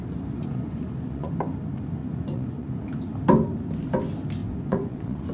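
Two sealed aluminium soda cans dropped into a glass aquarium of water: a few light clicks and knocks, the loudest about three and a half seconds in, over a low steady hum.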